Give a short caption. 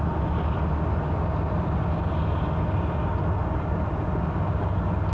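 BNSF intermodal freight train rolling across a long railway bridge over a lake: a steady low rumble, with a faint ringing note over it, slowly fading as the train moves away.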